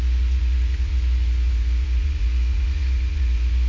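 Steady low electrical mains hum with a faint hiss and no other sound: interference picked up by the recording microphone.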